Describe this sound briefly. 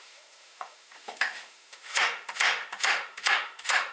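Kitchen work on a wooden surface.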